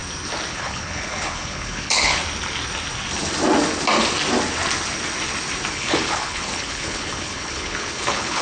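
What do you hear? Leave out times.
Pork trotters sizzling in sauce in a wok over turned-up heat while a wooden spoon stirs them, with irregular knocks and scrapes of the spoon against the pan.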